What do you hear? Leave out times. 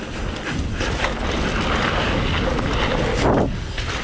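Wind buffeting the microphone as a mountain bike rolls fast down a dirt trail, with rumble and scattered knocks from the bike over the ground.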